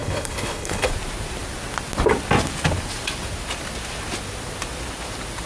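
A young rabbit chewing fresh leafy greens: faint, irregular crunching clicks, with a quick run of them a little past one and a half seconds in.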